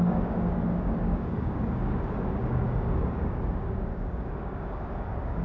On the Creek under 35W - Bridgesounds
The recent bridge expansion over Minnehaha Creek, played by the traffic above, rings regularly and resonates deeply.